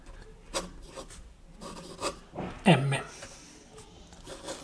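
Steel medium nib of a Lamy Al-Star fountain pen scratching across notebook paper in short strokes as letters and loops are written. A brief vocal sound with falling pitch about three seconds in is the loudest moment.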